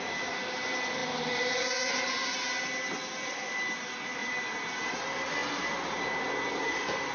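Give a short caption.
Walkera QR Ladybird micro quadcopter in flight.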